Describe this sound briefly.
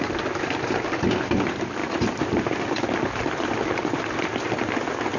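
Heavy rain falling steadily: a dense, even hiss with many individual drops ticking through it.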